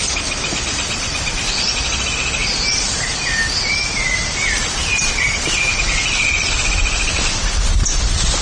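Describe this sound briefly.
Outdoor ambience of small birds chirping over and over, short calls repeated throughout, with a few buzzy insect-like trills.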